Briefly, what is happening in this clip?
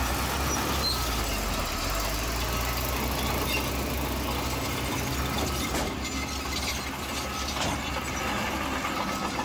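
Heavy diesel engines of earthmoving machines running under load, a steady low drone.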